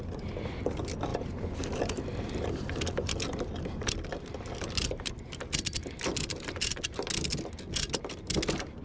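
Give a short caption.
Ratchet chain binder being cranked to tension a transport chain: irregular metallic ratchet clicks and clinking chain links, over a steady low rumble.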